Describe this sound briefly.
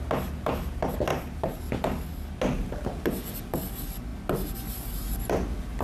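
Chalk writing on a chalkboard: a fast, irregular run of sharp taps and short scrapes as the chalk strikes and drags across the board, over a steady low hum.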